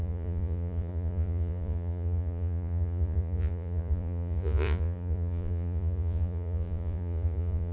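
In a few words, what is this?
room tone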